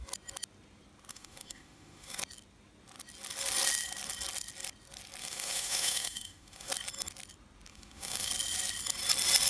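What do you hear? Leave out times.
Dry chocolate puffed-rice cereal rustling and rattling against ceramic bowls as it is poured between them, played backwards. A few faint clicks come first.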